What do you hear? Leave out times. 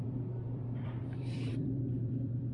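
Steady low hum of a refrigerated display case, with a few short rustles and knocks as egg cartons are handled and pulled from the shelf.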